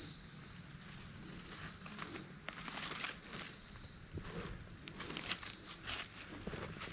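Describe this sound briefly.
Steady high-pitched insect chorus, a constant buzzing drone, with faint irregular footsteps and crackles underneath.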